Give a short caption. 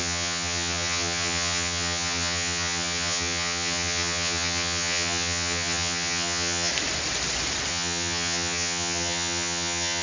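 Heavy tropical-storm rain falling steadily on lawn, pavement and trees.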